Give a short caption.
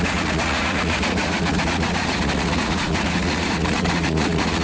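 Triple 557 ci big-block Chevy V8 engines of a Fountain powerboat running steadily, a loud, even rumble with no revving.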